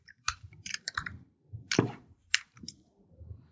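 A few separate computer keyboard keystrokes, sharp single clicks with pauses between, as a command is entered at the keyboard.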